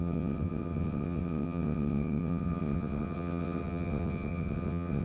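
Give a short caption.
Rolls-Royce AE 3007 turbofans of an Embraer ERJ-145, heard from inside the cabin: a steady jet whine with a hum underneath.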